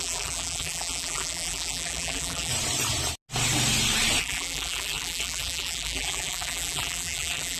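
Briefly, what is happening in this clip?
Bacha fish frying in hot mustard oil in a kadai.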